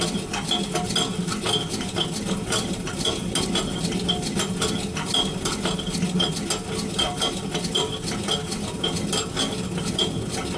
Lithuania, Utena, inside the ventilation tube
windy day outside...strange sounds inside the ventilation tube
8 February, 11:10